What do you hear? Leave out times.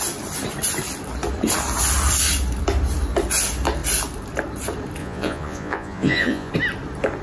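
Chopped tomatoes sizzling in hot oil and spices in a stainless steel saucepan while a spatula stirs.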